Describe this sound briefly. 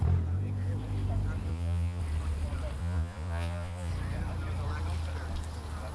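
A car engine running, its low pitch rising and falling a few times.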